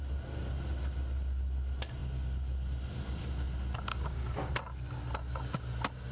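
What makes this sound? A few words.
hammer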